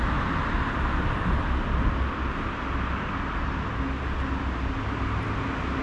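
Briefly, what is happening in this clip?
Street ambience with traffic.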